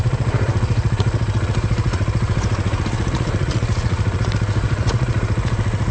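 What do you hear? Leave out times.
Dirt bike engine running with a steady low note while the bike picks its way down a rocky, rutted trail, with clatter and knocks from the rough ground.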